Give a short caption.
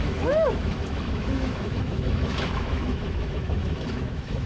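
Grey whale blowing.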